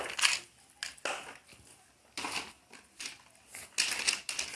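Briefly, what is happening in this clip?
Irregular scuffling and scraping from a miniature pinscher tussling with a soccer ball: its mouth and paws work at the ball on gritty concrete, in a string of short noisy bursts.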